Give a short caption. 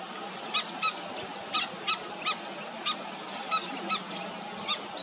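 Black-winged stilts calling: short, sharp nasal notes repeated at irregular intervals, sometimes several in quick succession.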